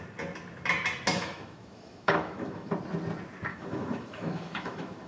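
A few light clicks and knocks as a tailgate handle is handled and seated in its opening in a pickup's tailgate, the sharpest knock a little past two seconds in, followed by smaller ticks.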